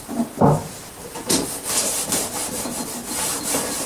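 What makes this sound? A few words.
waxing cloth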